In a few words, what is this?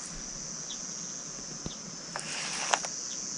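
insects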